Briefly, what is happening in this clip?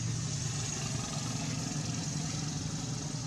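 Steady hum of an engine running, with a constant hiss above it.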